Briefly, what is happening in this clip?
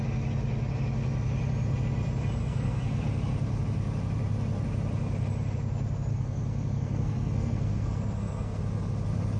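Steady low drone of a car's engine and tyre noise, heard from inside the cabin while cruising at highway speed.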